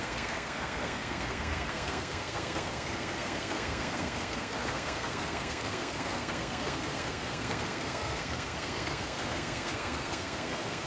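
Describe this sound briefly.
Steady rain falling, a continuous even hiss with occasional sharp ticks of single drops.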